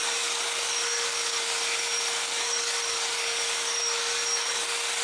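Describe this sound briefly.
Sliding mitre saw running steadily with a constant whine, its blade taking shallow passes through Tasmanian Oak hardwood to cut a rebate.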